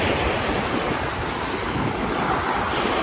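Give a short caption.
Small waves breaking and washing up over a sandy beach.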